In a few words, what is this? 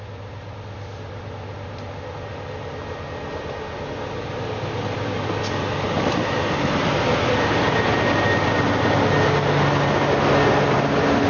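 freight train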